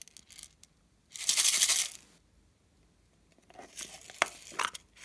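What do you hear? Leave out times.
Short rustles, clicks and taps at irregular intervals as small bottles and plastic containers are opened and handled and sprinkles and sequins are shaken out onto slime in a glass bowl.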